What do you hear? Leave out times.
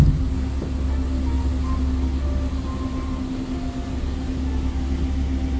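Steady low rumble and hum inside an aerial ropeway cabin as it travels along its cable.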